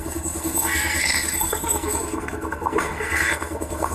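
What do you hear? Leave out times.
Hot oil sizzling faintly in a kadhai as sattu-stuffed puris fry, the hiss swelling and fading in patches.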